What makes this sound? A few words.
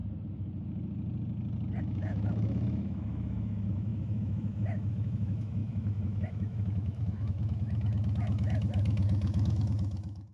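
motorcycle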